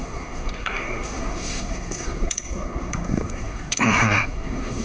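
Scattered light clicks and rattles from an e-bike's pedal and chain drivetrain as the pedals are turned for a pedal-assist test, with a brief louder rustle about three and a half seconds in.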